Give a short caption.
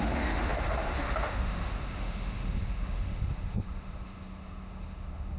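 Kintetsu 23000 series Ise-Shima Liner limited express electric train passing close at speed.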